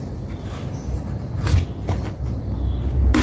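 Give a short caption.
Cardboard product box being handled and picked open at its top by hand: a few scattered taps, clicks and scrapes of fingers on card.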